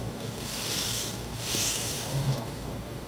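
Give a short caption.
Fine coloured sand trickling from a small plastic packet into a glass dish of water: a soft hiss that comes in three spells.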